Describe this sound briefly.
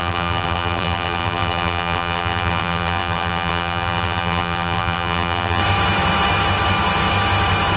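Harrison 12-inch swing lathe spinning up.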